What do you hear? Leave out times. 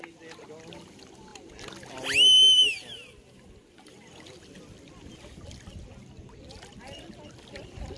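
Spectators whooping and shouting cheers for a racing canoe.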